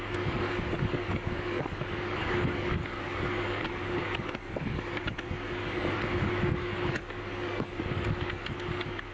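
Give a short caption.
Small metal clicks and knocks, irregular throughout, as the parts of a hand-cranked grinder are handled and fitted together, over a steady hum.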